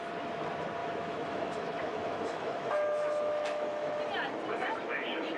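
Bombardier Innovia Metro Mark 1 (ICTS) People Mover train running along its elevated guideway: a steady rolling rumble with a thin steady whine from its linear-induction drive. Just past the middle a second, stronger steady tone sounds for about a second and a half, then stops.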